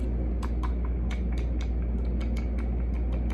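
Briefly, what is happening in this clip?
Handling noise from a handheld karaoke microphone: irregular clicks and taps of fingers on its body, over a steady low hum.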